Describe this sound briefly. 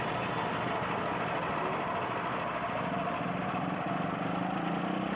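Go-kart's small 5.5-horsepower single-cylinder engine running steadily under throttle, fading slowly as the kart drives away.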